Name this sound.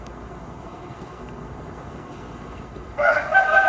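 rooster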